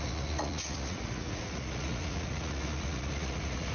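Heavy diesel engine running steadily at close range, a loud continuous low rumble.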